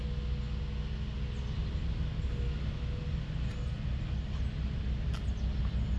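A steady low rumble, with a few faint, short, high chirps about three and a half seconds in and again a little later.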